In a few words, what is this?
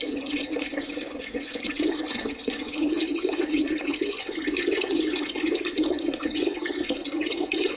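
urination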